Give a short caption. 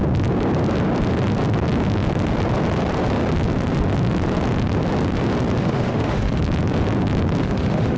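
Heavy wind buffeting on the microphone of a camera carried down a fast downhill run on snow, mixed with the continuous hiss and scrape of sliding over the snow.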